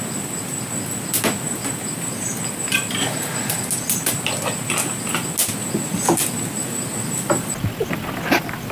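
Small wood cooking fire crackling faintly with sparse sharp pops, over a thin steady high whine that stops abruptly about seven and a half seconds in.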